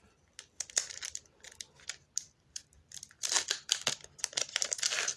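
Plastic wrapper of a Pokémon trading card pack being torn open and crinkled by hand. Scattered crackles, sparse at first and much denser from a little past halfway.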